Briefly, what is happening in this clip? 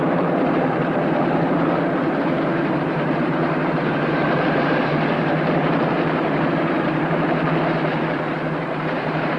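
Steady drone of an aircraft engine in flight: a constant low hum with overtones that does not change.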